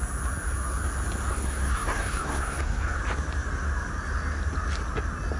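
Flock of white egret-like birds calling with scattered short, harsh calls. Under them runs a loud, steady high hiss that cuts off suddenly about three seconds in.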